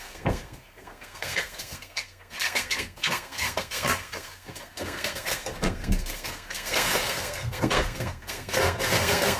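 Crinkling plastic food packaging and a cardboard box being handled, with scattered knocks and clicks, as frozen food is unpacked and put into a freezer.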